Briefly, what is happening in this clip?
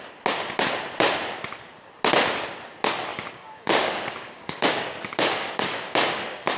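Aerial firework shells bursting in quick succession.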